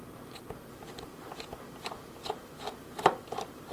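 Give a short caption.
Small clicks and ticks of a precision screwdriver working tiny screws out of a small metal SSD enclosure, with the parts handled on a work mat.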